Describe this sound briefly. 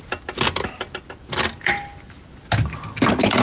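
Small metal screws and a nut driver clinking and tapping against the metal chassis of a slide projector: scattered sharp clicks through the whole stretch.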